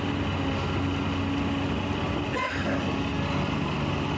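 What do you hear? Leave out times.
Radio-controlled model trucks running, a steady engine-like drone that shifts in pitch now and then.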